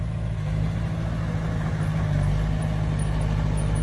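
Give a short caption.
Heavy diesel engine of a dump truck or bulldozer running steadily, a constant low drone with no revving or stops.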